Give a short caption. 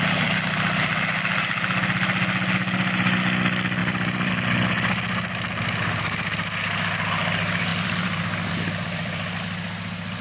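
Biplane's piston engine and propeller running at takeoff power.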